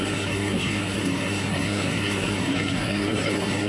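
A steady low hum with several even overtones, unchanging throughout, with a couple of very faint ticks in the middle.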